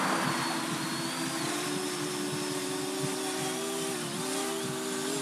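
Parrot Anafi quadcopter hovering close by, its propellers making a steady buzzing hum whose pitch wavers slightly as the motors hold it in the wind. A short burst of wind noise at the very start.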